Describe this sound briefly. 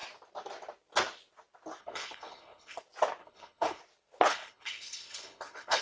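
Irregular knocks, clunks and clatter of intruders rummaging behind a shop counter.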